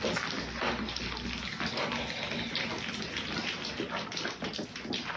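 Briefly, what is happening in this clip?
French bulldog puppies lapping and smacking at soft food, a quiet run of small wet clicks and slurps.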